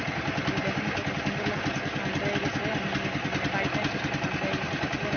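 A river ferry boat's engine running steadily, a fast, even thumping of about a dozen beats a second under a low hum.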